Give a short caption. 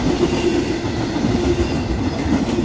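A train's cars rolling past on the rails: a loud, steady rumble of wheels on track that keeps on without a break.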